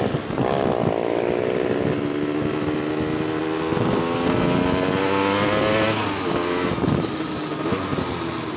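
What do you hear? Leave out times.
Four-wheeler (ATV) engine running hard, its pitch climbing and dropping again and again as the throttle is opened and closed.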